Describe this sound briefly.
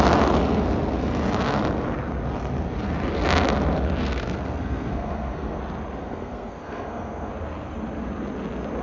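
Jet engines of three fighter jets at high power as they take off together in formation and climb away: a continuous loud rushing jet noise.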